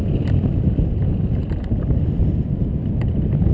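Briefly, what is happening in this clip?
Airflow rushing over a hang glider's keel-mounted camera in flight: a loud, steady low rumble of wind on the microphone that swells and eases a little.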